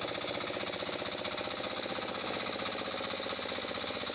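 Hand tractor's engine running steadily with a rapid, even chugging beat while the tractor hauls its cage wheels and harrow through paddy mud.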